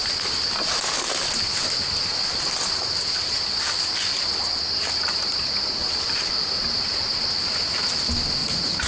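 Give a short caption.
A steady, high-pitched insect drone of crickets or cicadas.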